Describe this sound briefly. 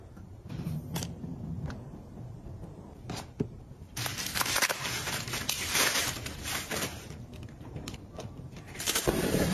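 Close-up handling of cardboard packaging: a few light clicks and taps.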